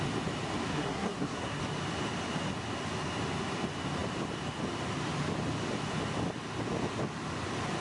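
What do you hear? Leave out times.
Steady loud rush of air streaming past a glider's cockpit in flight, with a faint high whistle that comes and goes.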